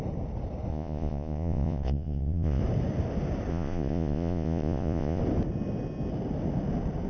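Wind rushing over the camera microphone of a paraglider in flight: a steady, loud roar of airflow, heaviest in the low end, with no break.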